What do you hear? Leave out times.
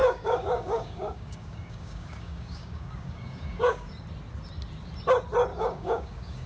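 A dog barking repeatedly.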